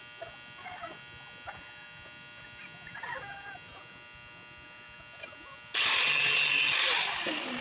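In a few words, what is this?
angle grinder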